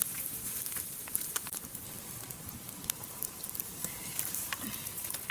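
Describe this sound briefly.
Meat roasting over an open wood fire, sizzling steadily, with many short sharp crackles and pops.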